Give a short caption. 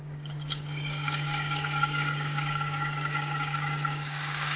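Marinated prawns going into hot oil in a frying pan.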